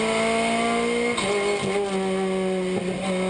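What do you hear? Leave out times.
Renault Clio Cup race car's engine at racing speed, heard from inside the cockpit: the engine note climbs as it accelerates and drops back at each gear change, several times over.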